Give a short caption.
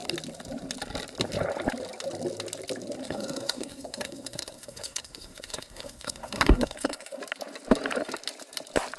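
Muffled underwater water noise heard through a submerged camera.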